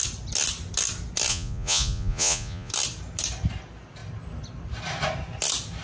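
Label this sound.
torque wrench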